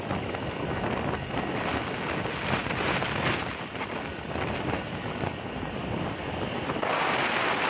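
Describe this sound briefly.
Wind buffeting the microphone of a vehicle moving at speed, mixed with road and engine noise.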